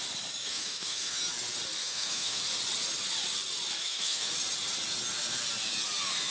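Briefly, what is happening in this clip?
Handheld electric circular saw cutting through a wooden panel, running loud and steady.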